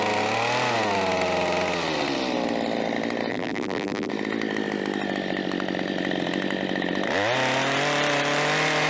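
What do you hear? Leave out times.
Two-stroke chainsaw running at high throttle while cutting into a squared log, its engine pitch wavering and dipping as the bar loads in the wood.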